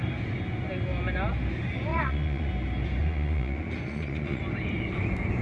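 A vehicle's heater fan blowing steadily through the dashboard vents over the low rumble of the idling engine. A person's voice makes two short sounds about a half and one and a half seconds in.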